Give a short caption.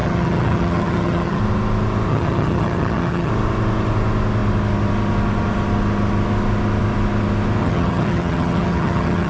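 Mitsubishi Challenger 4WD's engine running steadily while driving uphill on a dirt track.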